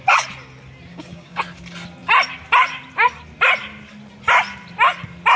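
Siberian husky barking: a run of about nine short, sharp barks at an uneven pace.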